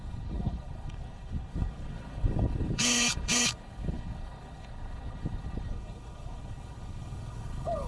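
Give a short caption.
Motorcycle and car engines running as vehicles pass slowly through a checkpoint.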